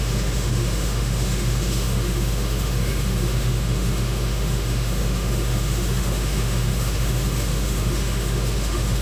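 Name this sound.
vehicle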